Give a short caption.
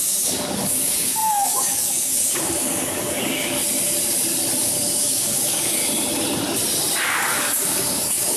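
Circle edge-deburring and washing machine for stainless-steel discs, running with steady loud mechanical noise and a high hiss.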